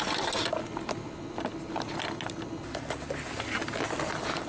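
Steady hum inside a car, with clusters of sharp clicks and crackles near the start and again around two seconds in.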